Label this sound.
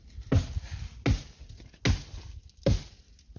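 chopping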